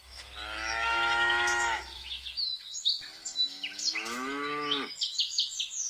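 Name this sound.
cow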